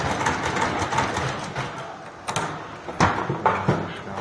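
Manual typewriter keys and mechanism clacking: a quick run of light strikes, then a few louder single strikes in the second half.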